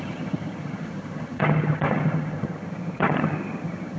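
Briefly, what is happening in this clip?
Aerial firework shells bursting at a distance.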